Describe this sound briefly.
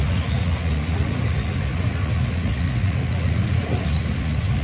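Steady low rumble of car engines on the road.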